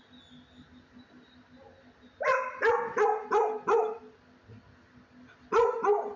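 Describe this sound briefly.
Large dog barking in two bursts.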